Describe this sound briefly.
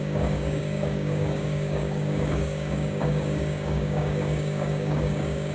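Candy front-loading washing machine's drum motor humming steadily as it tumbles a sudsy load mid-wash.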